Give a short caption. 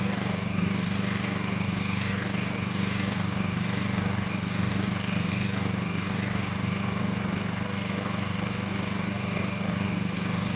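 The engine of a small crawler-mounted Dando Terrier drilling rig running steadily at a constant speed.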